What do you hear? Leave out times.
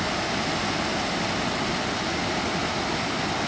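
Water gushing from a reservoir inflow outlet into the lake, a steady loud rush of churning water.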